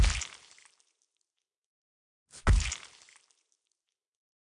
The effect of a crushing hit to the head.
I ask you, if possible, to help this wonderful site (not me) stay afloat and develop further.